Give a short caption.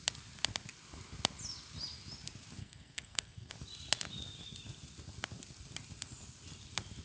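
Small wood fire of sticks in a fire pan crackling and popping irregularly, some pops sharp and loud. Faint high chirping calls now and then.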